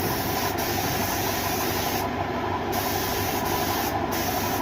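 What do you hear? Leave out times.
Industrial sewing machine running steadily with a low hum and hiss as it stitches through padded upholstery fabric, with a few faint knocks.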